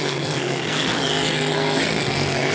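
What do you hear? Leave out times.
Racing hydroplane's engine running flat out as the boat passes across the lake, a loud, steady engine note with a high whine that falls in pitch as it goes by.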